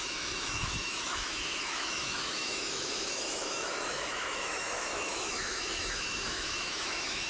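Handheld electric blower running steadily, blowing drill dust off the roofing sheet: a loud rush of air with a thin, steady high motor whine on top.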